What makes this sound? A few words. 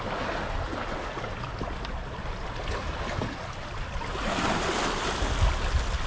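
waves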